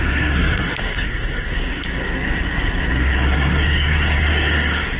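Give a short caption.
Yamaha Grizzly ATV on snow tracks, its single-cylinder four-stroke engine under throttle.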